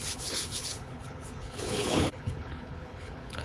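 Hands rubbing and smoothing glued fabric down onto a hardcover book cover: a few faint brushing strokes, the loudest about one and a half seconds in.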